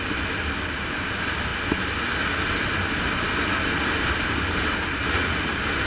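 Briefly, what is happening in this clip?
Wind rushing over the microphone during a fast descent down a mountain road, slowly growing louder as speed builds, with scattered sharp knocks.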